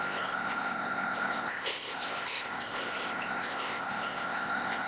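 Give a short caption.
Factory packaging machine for polystyrene natto trays running with a steady hum and repeated clacks.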